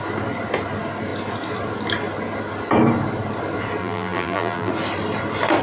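Metal spoon stirring a besan-and-water batter in a stainless-steel bowl, with soft wet stirring and a sharp ringing clink of spoon against bowl about two and a half seconds in, and a smaller clink near the end.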